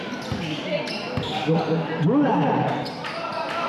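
A basketball bouncing on a concrete court, a few separate bounces in the first second and a half, with voices calling out over it after that.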